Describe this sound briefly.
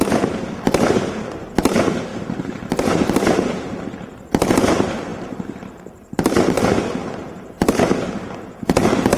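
Brothers Pyrotechnics 'Hercules' combination roman candle barrage firing shot after shot, each a sharp report with a fading tail.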